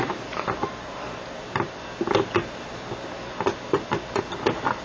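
Irregular light clicks and clacks as a laser-cut metal plate is worked down over nylon bolts onto a stack of plates and washers. The bolt holes are a close fit, so the plate catches and taps as it goes down.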